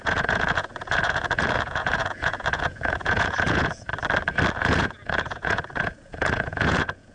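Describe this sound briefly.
Wind buffeting and rumbling on a moving bike-carried action camera, with many irregular knocks and rattles as it jolts over brick paving, and a steady high hum.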